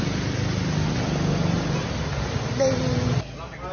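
Street traffic noise with a motor vehicle engine running close by: a steady low hum that cuts off abruptly about three and a half seconds in.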